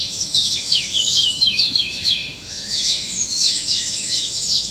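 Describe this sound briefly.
Morning chorus of many birds chirping at once: a dense, unbroken mass of short high-pitched calls.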